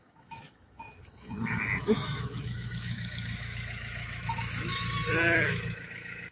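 Kangal sheep bleating: a call about two seconds in and a wavering one around five and a half seconds in, over a low steady rumble.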